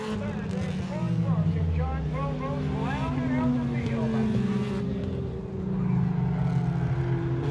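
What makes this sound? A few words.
race car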